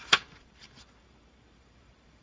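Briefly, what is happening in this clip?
Paper pages of an instruction booklet being turned by hand: one sharp rustle a moment in, a quiet stretch.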